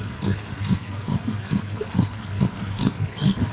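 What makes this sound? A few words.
kittens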